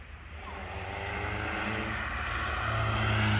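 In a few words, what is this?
rally car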